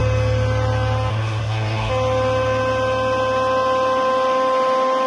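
A steady electrical hum, with a low rumble beneath it that dies away about four seconds in as the Jaipan 850 W mixer grinder's motor comes to rest.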